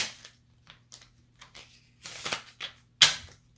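A deck of tarot cards being shuffled by hand: a quick riffle that bridges the cards down at the start, then scattered light clicks and taps of cards, with one sharp snap of the deck about three seconds in.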